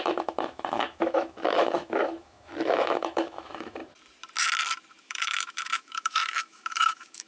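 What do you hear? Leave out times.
A hand blade scraping and shaving horn.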